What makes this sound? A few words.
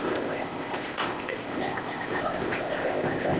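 catcher's mitt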